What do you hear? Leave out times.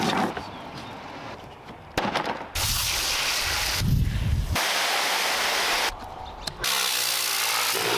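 A series of detailing sounds: a burst of rustling as the rubber floor mats are pulled out.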